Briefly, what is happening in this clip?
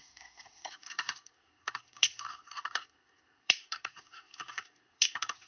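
Small screwdriver working the screws out of an Acer Aspire 3 laptop's plastic bottom cover: a busy run of clicks, scrapes and light taps.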